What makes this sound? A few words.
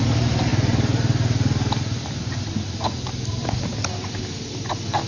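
baby monkey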